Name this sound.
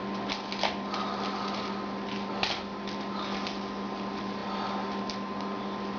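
masking tape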